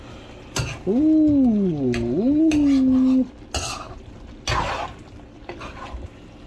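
Chicken frying in a kadhai, sizzling while a metal ladle stirs it, with several sharp knocks of the ladle against the pan. About half a second in, a voice hums a drawn-out note that slides down and back up for a couple of seconds.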